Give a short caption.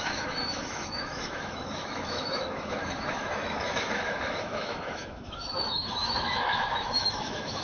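Shantui DH17C2 crawler bulldozer working: its steel tracks squeal and clank continuously over a diesel engine's rumble.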